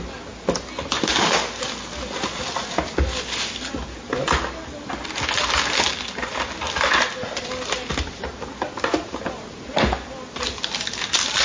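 Hands handling a cardboard trading-card box and foil-wrapped card packs: irregular crinkling and rustling of the wrappers with scattered light taps and clicks.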